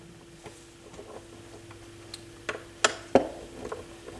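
Scattered small metallic clicks of a screwdriver working the screw on a turntable's platter spindle bearing housing, three louder ones close together a little past halfway, over a faint steady hum.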